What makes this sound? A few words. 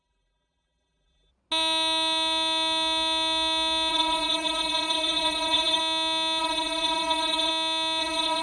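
car horn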